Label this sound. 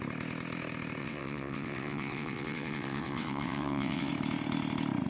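chainsaw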